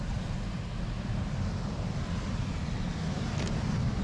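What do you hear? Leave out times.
Wind buffeting the microphone as a steady low rumble, with the wash of surf on a stony seashore underneath.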